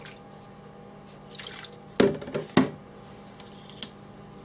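Water splashing as a paintbrush is dipped in a small cup of water, with two sharp knocks a little over two seconds in, about half a second apart.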